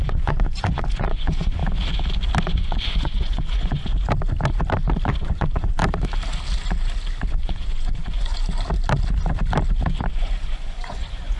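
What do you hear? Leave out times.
Sea kayak under way: wind buffeting the camera microphone over the steady rush and splash of water along the hull.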